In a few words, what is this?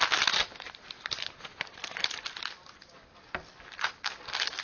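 foil wrapper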